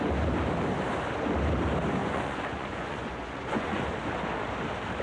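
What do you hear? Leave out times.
Hippopotamuses fighting in water: continuous heavy splashing and churning, with a few deep thuds.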